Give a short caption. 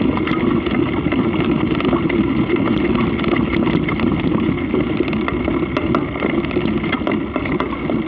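Action-camera ride noise from a mountain bike on rough ground: a steady rumble of wind and tyres.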